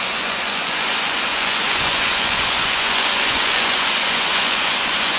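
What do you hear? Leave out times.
Heavy rain, with hail, pouring steadily on the metal roof and walls of a building, a dense even hiss.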